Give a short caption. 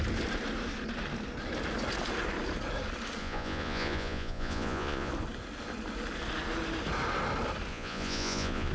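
Mountain bike riding fast down a rough, rocky dirt trail: a continuous rattle and clatter of the bike and its tyres over rocks and loose dirt, with a steady low rumble underneath and irregular sharper knocks from bumps.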